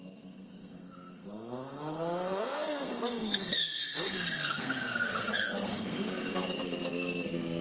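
Stunt motorcycle engine revving up hard, then tyres squealing and scraping in the middle. After that the engine runs on at a steady high pitch while the bike lies on its side in the road.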